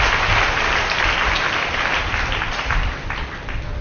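A large congregation applauding, many hands clapping together, the applause slowly dying away.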